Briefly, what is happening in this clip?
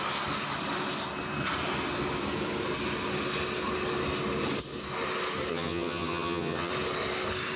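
Cordless drill boring into the cast-iron housing of a Dana 30 differential at slow speed, a steady motor whine that shifts pitch a few times.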